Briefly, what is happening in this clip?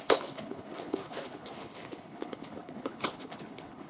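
Cardboard shipping box being opened: a utility knife slitting the packing tape and cardboard with short, sparse scrapes.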